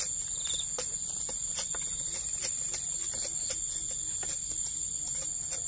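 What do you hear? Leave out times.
Steady high-pitched trilling of insects, with irregular sharp cracks and scrapes of sickle blades cutting and peeling sugarcane stalks.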